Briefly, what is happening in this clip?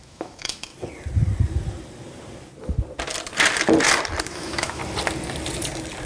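Protective plastic film being peeled off and crinkling, in irregular bursts with quieter handling noise between.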